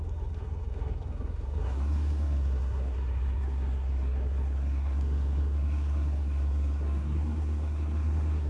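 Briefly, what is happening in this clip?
ATV engine running steadily on a trail ride, a low drone.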